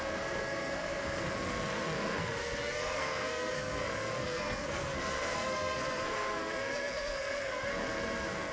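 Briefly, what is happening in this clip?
Racing quadcopter's DYS 1806 2300KV brushless motors spinning 5030 propellers: a buzzing whine that rises and falls in pitch as the throttle changes, with wind rushing over the onboard microphone.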